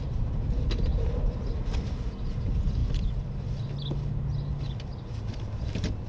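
A folded camp chair and its fabric carrying case being handled and unpacked: rustling with a few sharp clicks and knocks, over a steady low rumble.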